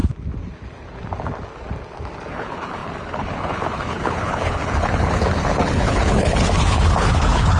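Tyres of a 2017 Hyundai Tucson SUV crunching over a gravel road, a crackling patter that grows steadily louder as the car approaches and passes close by near the end.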